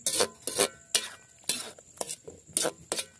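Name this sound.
wok stirring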